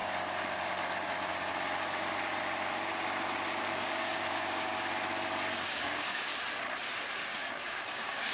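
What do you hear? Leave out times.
Tatra 8x8 off-road truck's diesel engine working under load over rocks.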